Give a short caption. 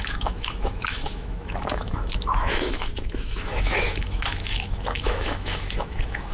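Close-miked eating of a braised beef rib: biting and chewing the meat with wet, clicking mouth sounds, rising into louder bites several times.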